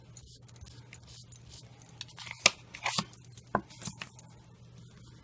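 Light dabbing and rustling of a foam sponge dauber working ink onto card stock along a paper mask, with a few small clicks and taps, the sharpest about two seconds in.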